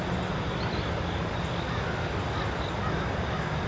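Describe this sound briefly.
A low rumble.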